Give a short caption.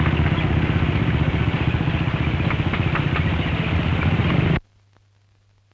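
Engines and clattering tracks of a column of small tracked military carriers driving past: a steady engine rumble with rapid track clatter.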